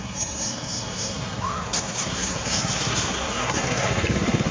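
A motor engine running, its low, rapid pulsing growing louder over the last couple of seconds. A few short, high chirps come in the first second or so.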